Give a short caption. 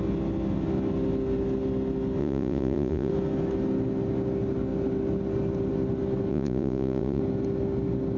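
Airliner's turbine jet engines at takeoff thrust, heard from a cabin seat beside the engines: a loud, steady roar with a strong droning hum through the takeoff roll and climb-out.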